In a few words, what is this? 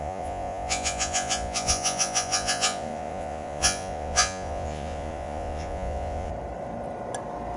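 clicks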